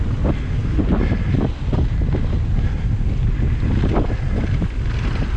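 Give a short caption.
Heavy wind buffeting on the camera microphone of a mountain bike riding fast down a dirt trail, mixed with frequent short clatters and knocks as the bike rolls over bumps.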